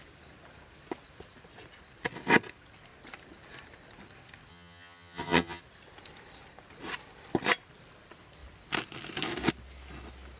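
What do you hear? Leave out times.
A cleaver chopping lemongrass on a wooden chopping board.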